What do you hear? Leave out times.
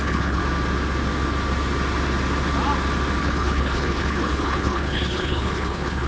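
Heavy diesel machinery running steadily with a deep, constant rumble: a concrete mixer truck and a concrete pump working together.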